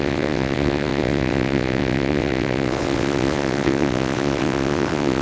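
River water rushing over shallow rocky rapids and a weir: a steady, even rush of white water.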